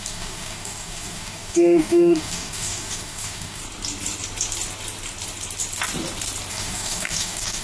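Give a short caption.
Batter-coated boiled eggs deep-frying in hot oil.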